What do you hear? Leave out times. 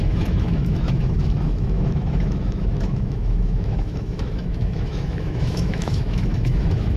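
Ford Endeavour's diesel engine pulling hard over a rough dirt track, heard from inside the cabin, with knocks and rattles from the body as it crosses the ruts.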